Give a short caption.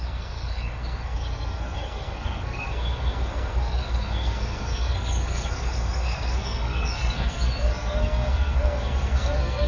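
Small garden birds chirping and calling again and again over a steady low rumble.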